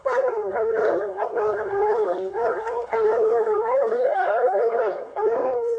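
Several hounds baying and howling together in long, overlapping calls at a mountain lion they have bayed up in the rocks.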